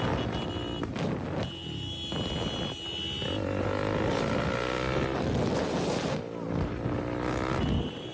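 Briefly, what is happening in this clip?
Motorcycle engine running at road speed, its pitch rising and falling as the rider speeds up and eases off, with wind buffeting the microphone.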